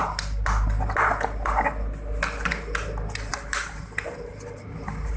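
Irregular sharp clicks and taps of plastic and metal as hands handle the opened blender's motor and plastic housing, over a low steady hum.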